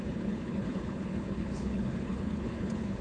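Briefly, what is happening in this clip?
A steady low engine rumble with a constant hum.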